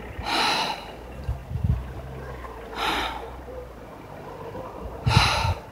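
A person breathing close to the microphone: three hissing breaths about two and a half seconds apart, with a few low thumps between them.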